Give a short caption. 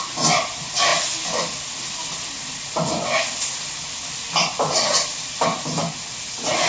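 Food sizzling in a frying pan while a utensil stirs it, clinking and scraping against the pan.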